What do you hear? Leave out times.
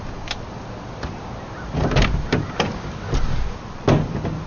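Irregular clicks and knocks of fishing gear being handled against the boat's deck and gunwale.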